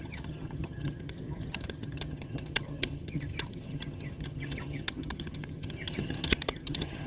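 A small wood fire of kindling and split wood crackling, with many sharp snaps and pops scattered throughout. A few faint high bird chirps sound in the background.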